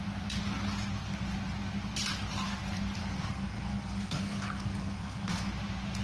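Metal spatula stirring chicken curry in a steel pot, with a few sharp scrapes and knocks against the pot's side, spaced irregularly about a second or two apart, over a steady low hum.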